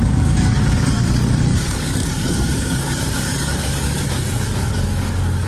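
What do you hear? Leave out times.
A vehicle's engine and road noise, heard from inside an open-sided passenger vehicle moving along a road.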